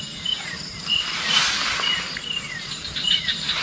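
Night insects chirping: short high-pitched chirps repeating about twice a second, with a brief rushing noise about a second in.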